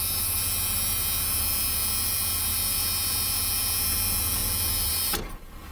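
Car engine idling, heard from inside the cabin as a steady low hum with a faint high whine over it. Near the end the whine cuts out abruptly, leaving a quieter low rumble.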